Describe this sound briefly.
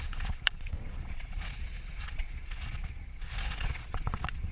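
Wind rumbling on the microphone and water sloshing against a kayak hull, with scattered clicks and knocks of rod and spinning reel handling as a hooked striped bass is reeled in.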